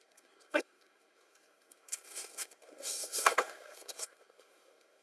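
Paper backing being peeled off a fusible-web fabric appliqué: a single light tick about a second in, then crinkly rustling of the paper for about two seconds.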